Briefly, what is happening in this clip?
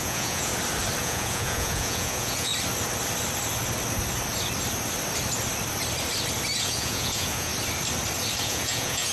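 Outdoor ambience of a steady high-pitched insect chorus.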